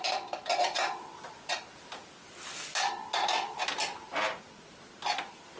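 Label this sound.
ratchet wrench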